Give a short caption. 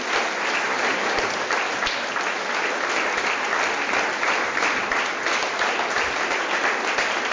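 Audience applauding: long, dense, steady clapping from a room full of people.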